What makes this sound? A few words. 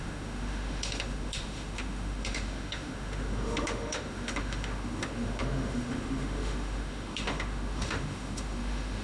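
metal clinking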